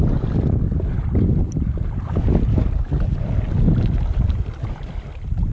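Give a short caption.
Wind buffeting an action camera's microphone: a loud, gusting low rumble that swells and dips.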